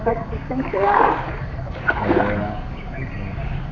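Indistinct talking in short bursts, over a steady low rumble.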